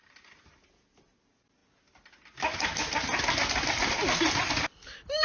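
A small toy motor rattling loudly for about two seconds, starting about two and a half seconds in and cutting off abruptly. A person's voice cries out near the end.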